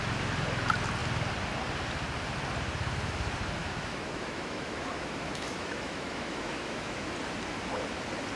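Steady rush of a flowing stream, with a couple of small splashes near the start as hands work in the water.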